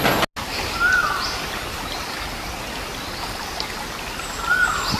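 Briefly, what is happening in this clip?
Shallow stream trickling over stones.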